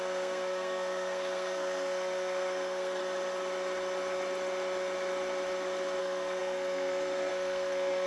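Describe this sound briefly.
FLUX F457 electric motor driving an F427 sanitary drum pump, running steadily with a high whine as it pumps liquid through the nozzle into a bucket.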